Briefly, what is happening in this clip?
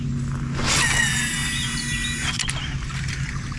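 Water trickling and lapping.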